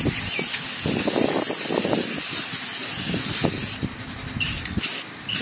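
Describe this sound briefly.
Aerosol spray paint can hissing in repeated bursts with short breaks between, as a coat is sprayed onto a clay drainage tray.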